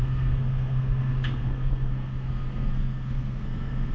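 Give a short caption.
Steady low hum of a walk-in dairy cooler's refrigeration fans, with a few faint clicks of egg cartons being handled.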